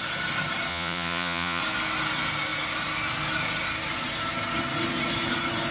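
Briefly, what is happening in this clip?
Electric squash grater (food-processor type): a few plastic clacks and knocks.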